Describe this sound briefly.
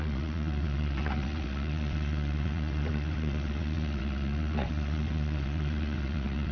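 Heavy construction machine's engine running steadily at a low, even pitch.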